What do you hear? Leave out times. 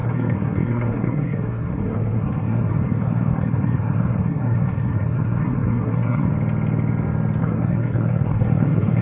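Fishing boat's engine running steadily, a constant low hum.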